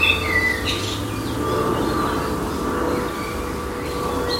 Schuir, Essen, Deutschland - essen, canola field, bees, birds and plane
An einem Rapsfeld an einem milden Frühlingsspätnachmittag. Der Klang von Bienen in den Rapsblüten, das Zwitschern von Vögeln und ein Flugzeugüberflug.
At a canola field on a mild late spring afternoon. The sound of bees inside the canola blossoms, the tweet of birds and a plane crossing the sky.
Projekt - Stadtklang//: Hörorte - topographic field recordings and social ambiences